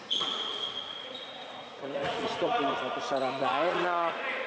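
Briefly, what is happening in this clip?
Basketball game sounds echoing in a large gym: a ball bouncing on the court, several short, shrill, high-pitched squeaks, and players' shouts.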